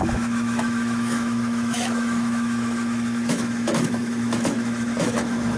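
Steady electric hum of running refrigeration equipment, one constant low tone, with a few short scuffs and knocks over it.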